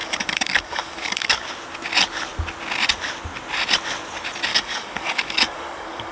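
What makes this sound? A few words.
campfire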